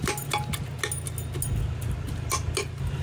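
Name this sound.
ladle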